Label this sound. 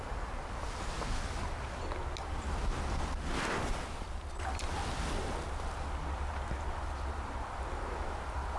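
outdoor ambience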